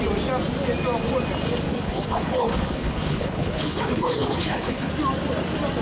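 Low, steady rumble of an idling city bus engine, with scattered indistinct voices of a crowd over it.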